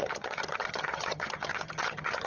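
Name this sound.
applause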